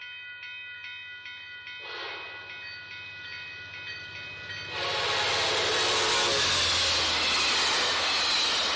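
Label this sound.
train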